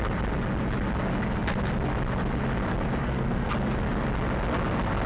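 Monster truck's engine running loud and steady under way, heard from inside the cab, with a few short knocks about one and a half and three and a half seconds in.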